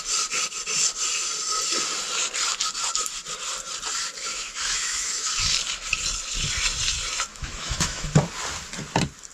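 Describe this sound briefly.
Hand rubbing and scraping over the outside of an aluminium pressure-cooker pot in fast, scratchy strokes.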